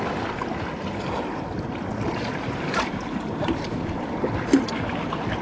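Water lapping gently against the side of a boat hull, with wind on the microphone and a few faint drips or ticks.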